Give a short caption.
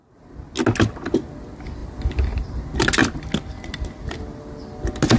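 Diecast toy cars dropping off a plastic track into a tub of water, one after another.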